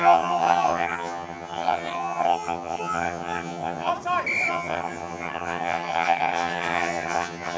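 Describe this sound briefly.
Men's voices shouting and calling out during rugby play, the words unclear.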